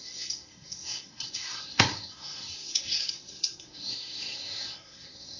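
Cleaning rod with a cloth patch rubbing and scraping in and out of a black-powder revolver's barrel to dry it after washing, with one sharp knock about one and a half seconds in.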